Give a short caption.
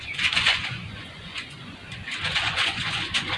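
Paper wrapper of a sterile glove pack being unfolded and smoothed flat, rustling and crinkling off and on.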